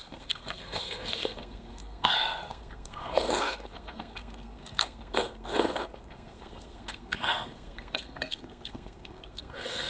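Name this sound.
eating noodles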